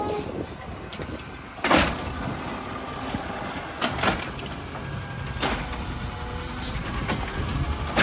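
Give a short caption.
Peterbilt 320 automated side-loader garbage truck's engine running while its hydraulic arm grabs, lifts and dumps roll carts.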